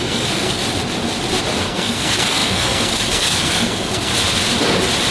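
A large plastic bag rustling as dried stone laver (seaweed flakes) pours out of it into the pan of a roasting machine, a dense crackly hiss, with a single knock near the end.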